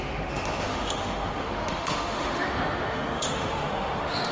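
Badminton rally: several sharp racket strikes on the shuttlecock, about one to one and a half seconds apart, the loudest about two seconds in. Short high squeaks of shoes on the court floor come between the hits, over a steady hall background.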